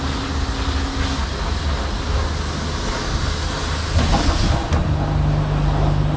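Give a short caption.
Christ Cadis C17 rollover car wash on its high-pressure rinse: a steady hiss of water jets hitting the car over the hum of the machine's pump and motors.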